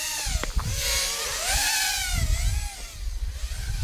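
Walkera Rodeo 110 quadcopter's brushless motors and propellers whining, the pitch swinging up and down as the throttle changes. Bursts of low rumble run under the whine from about half a second in.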